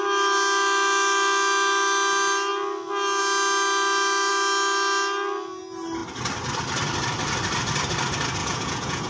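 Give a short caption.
Pakistan Railways HBU-20 diesel-electric locomotive running at the head of a freight train.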